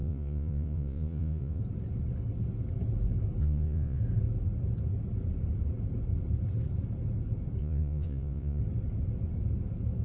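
Steady low rumble of an idling car engine heard inside the parked car's cabin, with a few faint clicks.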